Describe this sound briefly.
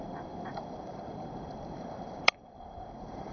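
Live decoy duck quacking several times in quick succession, over steady wind noise.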